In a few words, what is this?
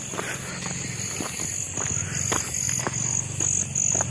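insects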